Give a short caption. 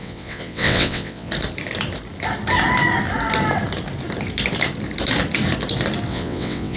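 A group of cats crunching dry kibble from a shared tray: a dense, uneven patter of small crunches and clicks.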